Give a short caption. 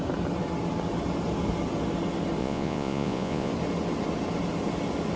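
John Deere 9500 combine harvester running steadily while cutting wheat, a heavy engine hum with fixed tones.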